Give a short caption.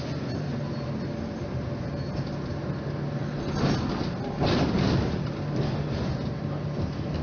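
Tatra T3 tram running, heard from inside the passenger car.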